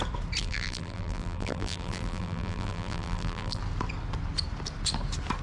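Tennis ball being hit back and forth on an outdoor hard court: sharp racket strikes and ball bounces every second or two, with a few short high squeaks, over steady background noise. The sound cuts off suddenly near the end.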